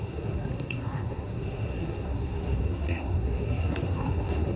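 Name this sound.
ambient rumble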